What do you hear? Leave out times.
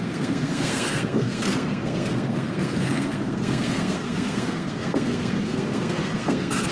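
Freight train cars rolling past, their steel wheels clicking over rail joints, with a few brief wheel squeals.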